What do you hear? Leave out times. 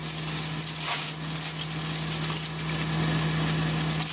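Kubota B2601 compact tractor's diesel engine running steadily under load, driving a PTO flail mower.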